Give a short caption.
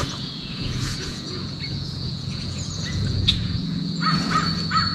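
Birds calling.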